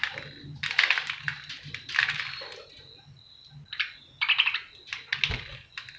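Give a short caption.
Budgerigars feeding at a seed pot close by: six short bursts of rapid clicking and scratching.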